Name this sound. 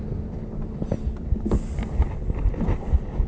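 boat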